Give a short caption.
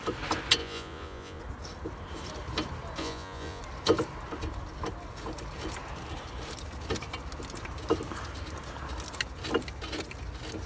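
Light metallic clicks and taps, a few sharper ones spread through, as the steel caliper bracket of a Toyota Corolla E12's front brake is held against the knuckle and its mounting bolt is threaded in by hand.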